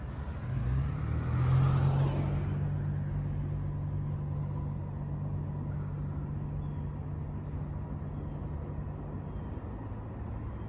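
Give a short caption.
Road vehicles passing by.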